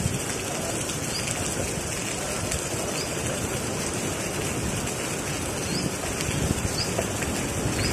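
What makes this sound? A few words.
rain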